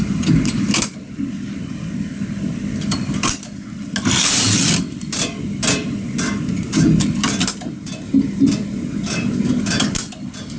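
Light metallic clicks and taps of a transfer tool against the needles and latches of a single-bed knitting machine as loops are hung onto the needles. A brief swish about four and a half seconds in.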